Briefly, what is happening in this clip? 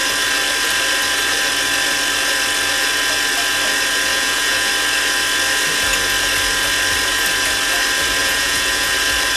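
Electric mixer running steadily, its motor whining at a constant speed as it beats cream cheese and sugar smooth.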